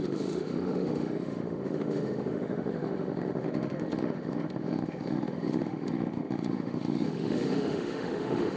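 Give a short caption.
Traxxas TRX-4 Rubicon RC crawler's electric motor and geared drivetrain whirring steadily under load as it crawls over dirt.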